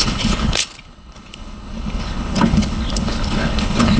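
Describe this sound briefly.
Kindling sticks being handled and knocked together beside a wood fire burning in a car-rim stove: a run of sharp clicks and wooden knocks.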